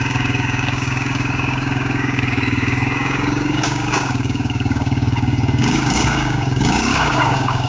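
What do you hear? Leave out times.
ATV engine running steadily while the quad sits hung up in mud.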